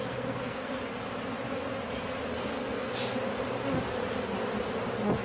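Steady buzzing hum of a large mass of honeybees swarming over an opened hive box, with one sharp knock about four and a half seconds in.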